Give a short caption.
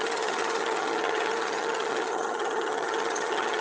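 Film projector running steadily: a fast, even clatter from the film-advance mechanism over a constant hum.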